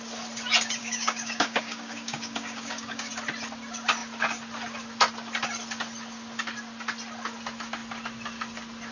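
Irregular knocks, clicks and clatter of household items being handled and carried, including a folding metal bed taken up a staircase, over a steady low hum.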